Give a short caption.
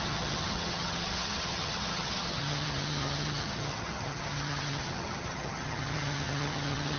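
6.7 Cummins turbo-diesel race engine running hard under load, its pitch climbing and dropping several times through gear changes and corners.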